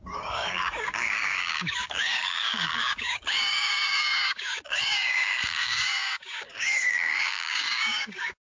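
Pig squealing as it is picked up and held aloft. It gives about five long, high-pitched squeals in a row with short breaks between them.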